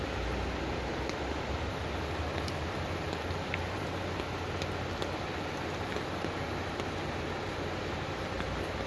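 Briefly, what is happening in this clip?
Floodwater running across a street: a steady rushing noise with a low rumble underneath and a few faint ticks.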